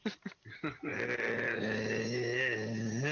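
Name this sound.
human groan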